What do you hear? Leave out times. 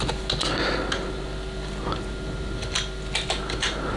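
Computer keyboard keys tapped in short, irregular clusters as numbers are typed in, over a steady faint hum.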